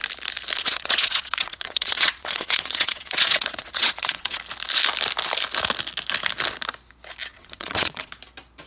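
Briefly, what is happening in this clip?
2020 Prizm Draft Picks trading card pack wrappers being torn open and crinkled.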